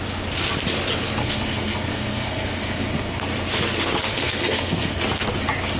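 Rat terrier scrabbling about and pattering while playing with a sock ball: scattered light clicks and rustles, one sharp click about three seconds in, and busier scuffling a little after.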